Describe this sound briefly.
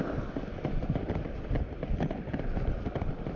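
Footsteps of someone walking steadily on sand at the water's edge.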